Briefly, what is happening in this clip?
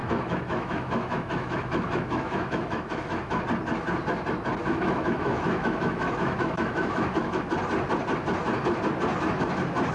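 Peckett 0-6-0 saddle tank steam locomotive working a train of loaded coal wagons: a rapid, steady run of exhaust beats and wagon rattle.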